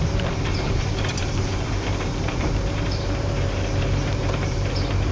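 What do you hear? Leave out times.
Truck engine running steadily, a constant low hum with faint scattered ticks over it.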